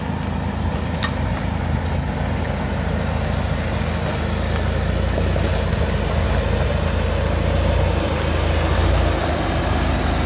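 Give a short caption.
Jeep Wrangler's engine running at a low, steady crawl-speed idle as it creeps down a rocky trail, growing gradually louder as it comes closer.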